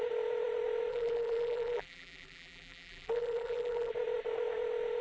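Telephone ringback tone heard down the line: two rings of about two seconds each, a little over a second apart, as the called number rings before being answered. A brief loud burst of noise cuts off just at the start.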